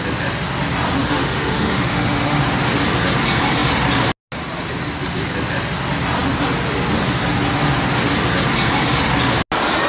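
Steady low rumble of road traffic and street noise. It cuts out for a moment about halfway through and again near the end.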